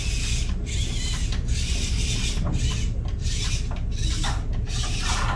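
Small VEX IQ competition robot's drive motors and wheels running in short bursts on the foam field tiles. The bursts come and go several times over a steady low hum.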